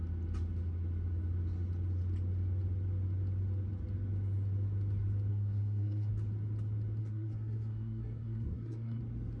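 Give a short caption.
Inside the cabin of a Boeing 737-800 taxiing: the steady drone of its CFM56-7B engines over a deep rumble of the airframe rolling.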